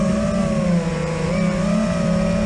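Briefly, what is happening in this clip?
5-inch FPV quadcopter's brushless motors (XING E-Pro 1800kv) and props whining, the pitch wavering up and down with the throttle.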